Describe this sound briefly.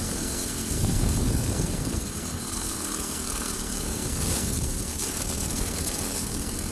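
Briggs & Stratton single-cylinder four-stroke kart engine running at racing revs, its pitch falling into the corners and rising again on the straights, mixed with wind noise.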